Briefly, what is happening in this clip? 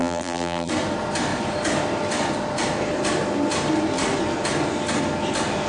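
Traditional vertical champagne basket press running through a pressing cycle.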